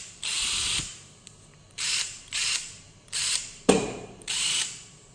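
Makita DTW285 cordless brushless impact wrench run free with no load in short trigger pulls, about seven brief bursts of motor and mechanism noise with short gaps between them.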